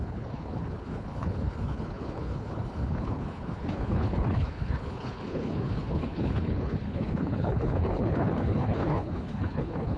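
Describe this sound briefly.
Kalka–Shimla narrow-gauge toy train running along the track, heard from aboard: a steady low rumble with scattered knocks from the wheels and carriage.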